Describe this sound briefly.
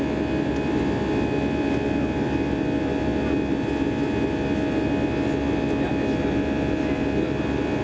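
Airbus A320 cabin noise during the climb after take-off: a steady jet-engine drone and airflow rush with several steady humming tones, heard from inside the cabin next to the engine.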